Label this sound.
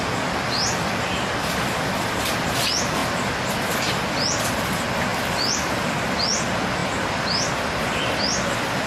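bird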